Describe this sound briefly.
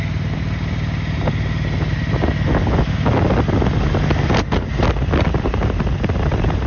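Cruiser motorcycle engine running steadily while riding, with wind buffeting the microphone and a thin high whine over the low engine note.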